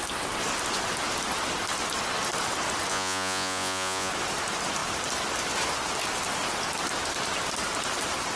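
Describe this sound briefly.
Steady rain falling, with many small sharp drops heard through it.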